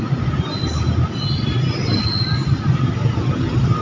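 Outdoor background noise: a steady low rumble with a few short, high-pitched tones above it.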